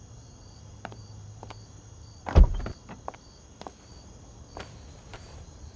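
A car door being worked: light clicks of the handle and latch, and one heavy low thud about two and a half seconds in, over a faint low hum.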